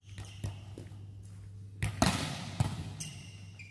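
A volleyball is struck hard in spike practice about two seconds in, and a second thump follows under a second later, both echoing in a large hall. Sneakers squeak briefly on the court floor, over a steady low hum.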